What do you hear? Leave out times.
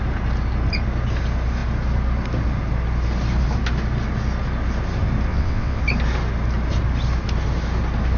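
Engine of a whale-watching boat running steadily, heard from on board as a constant low hum.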